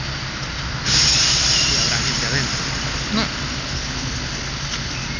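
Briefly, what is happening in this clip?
A pickup truck engulfed in flames, the fire burning with a steady low rumble and scattered crackles.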